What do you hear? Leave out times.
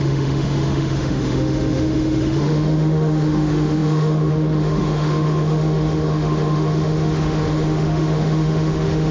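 A 200 hp Mercury outboard motor pushing a center-console boat at a steady cruise.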